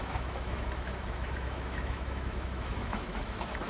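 2008 VW Golf R32's 3.2-litre V6 engine idling steadily.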